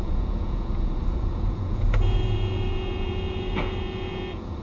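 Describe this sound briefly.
Low, steady engine and road rumble heard from inside a moving car.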